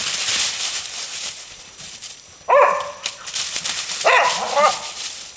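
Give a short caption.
Entlebucher mountain dogs barking in play.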